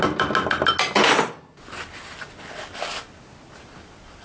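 A metal axle housing being scrubbed out by hand: quick, even strokes, about six a second, each setting the metal ringing, ending in a harsher scrape just over a second in, followed by faint rubbing as it is wiped with a rag.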